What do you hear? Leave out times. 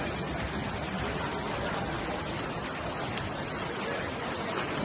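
Steady splashing and churning of water from swimmers racing freestyle, an even rush with no single sound standing out.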